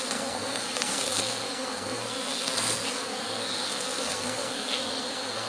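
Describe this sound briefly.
A mass of honey bees buzzing steadily around a hollow-log hive while colonies are being merged into it from a sack of caught bees.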